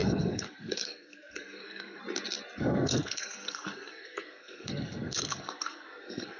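Slate pencil being chewed up close: crunching bursts about every two seconds, with sharp snapping cracks as pieces break.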